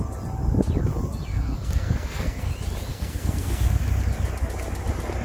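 Wind buffeting the microphone with a steady low rumble, and faintly behind it a whine that falls in pitch, then another that rises.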